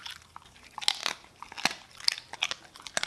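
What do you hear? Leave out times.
Siberian husky biting and chewing a whole raw tilapia.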